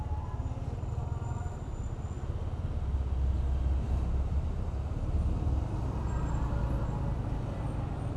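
Motor scooter riding at low speed, its engine and the ride making a steady low rumble that grows louder about three seconds in as it pulls out onto the road.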